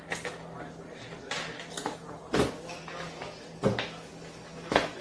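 Short knocks and thuds from a plastic soda bottle and dishes being handled on a table, with four louder ones in the second half, over a faint steady hum.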